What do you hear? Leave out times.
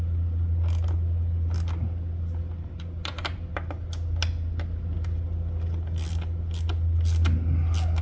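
Hand ratchet clicking in short irregular runs as bolts are run down one after another in a tightening sequence, over a steady low hum.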